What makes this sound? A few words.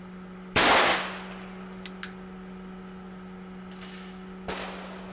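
revolver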